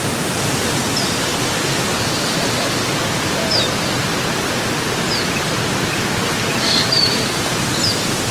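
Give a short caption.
Steady rush of flowing water, with short high bird chirps scattered through it.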